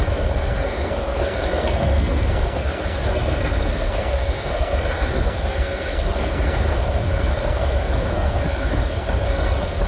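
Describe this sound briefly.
A long train of empty steel covered grain hopper cars passing at speed: a loud, continuous rumble and rattle of steel wheels on the rails, with a steady tone running through it.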